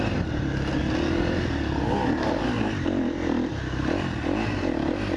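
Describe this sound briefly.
Enduro motorcycle engine running hard on a dirt track, heard from on the bike, its revs rising and falling continually as the rider accelerates, shifts and backs off.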